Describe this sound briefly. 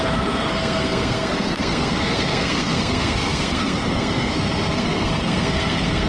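Boeing 737 MAX's CFM LEAP-1B turbofan engines running as the airliner flies past low on approach, with a steady whine over the engine noise.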